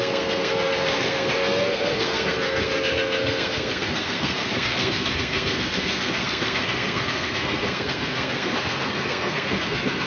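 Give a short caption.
Railroad cars rolling past at close range, wheels clattering over the rail joints.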